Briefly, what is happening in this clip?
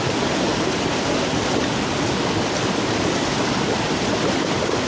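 Muddy rainwater runoff rushing down a small cascade in an eroded gully, a steady, loud, unbroken rush.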